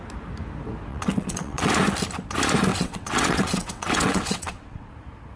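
Kanto TCS 3800 two-stroke chainsaw being pull-started: about four quick, rough pulls of the recoil starter turn the engine over, but it does not catch. The owner takes this for a carburettor fuel needle still set too lean, with too little fuel reaching the engine.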